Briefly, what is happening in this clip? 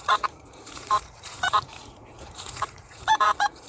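Nokta Simplex metal detector giving short, pitched beeps as it sweeps a stubble field: scattered single blips.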